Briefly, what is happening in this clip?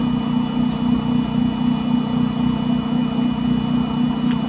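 Shapeoko 3 CNC stepper motor driving a slow Z-axis probing move, a steady low electric hum of several fixed tones.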